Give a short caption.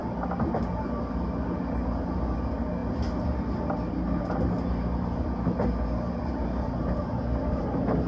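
Passenger train running along the track, heard from inside a carriage.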